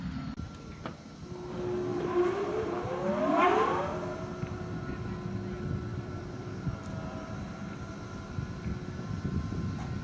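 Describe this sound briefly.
Oil-well pump jack's electric motor and belt drive running with a steady low rumble.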